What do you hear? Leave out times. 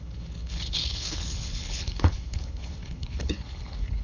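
Close-miked eating.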